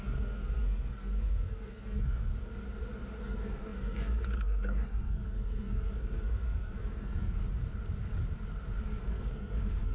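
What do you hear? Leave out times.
Wind buffeting the microphone of a camera on a moving bicycle.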